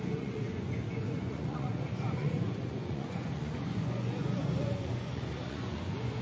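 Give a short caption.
Steady street traffic noise from cars and motorcycles running, with faint voices of people on the street mixed in.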